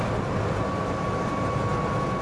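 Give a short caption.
Steady cabin noise inside a Citroen Ami small electric car on the move on a wet road: constant road and tyre rumble with hiss and a faint steady whine.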